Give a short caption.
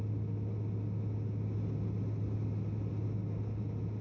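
Cabin noise of a British Aerospace Jetstream 32 climbing after takeoff: its twin Garrett TPE331 turboprops and propellers give a strong, steady low hum under a loud, even rush.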